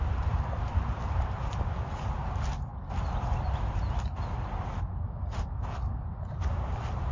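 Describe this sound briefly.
Footsteps walking over grass, with a steady low rumble underneath.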